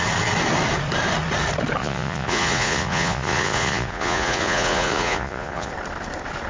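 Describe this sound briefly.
Badland 12,000 lb electric winch pulling a big log, its motor running in bursts over a steady truck engine.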